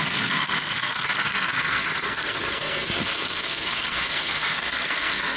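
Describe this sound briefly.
Model Pennsylvania Railroad F-unit diesel train running along the layout track: a steady rattle and hum of its wheels and motor on the rails.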